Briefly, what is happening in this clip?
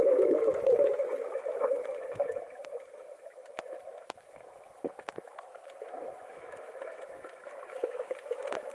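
Muffled water sloshing and gurgling around an underwater camera, with scattered small clicks.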